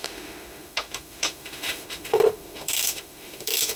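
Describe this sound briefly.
Hands fitting a plastic engine cover over a Ford Sigma engine and handling the oil filler cap: scattered clicks, taps and light knocks of plastic, with short pauses between.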